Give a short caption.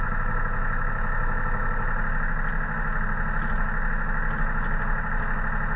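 Branson compact tractor's diesel engine running steadily, heard close up from the front loader frame while the loader works.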